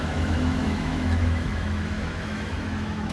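Steady low mechanical hum with no distinct clicks or beeps.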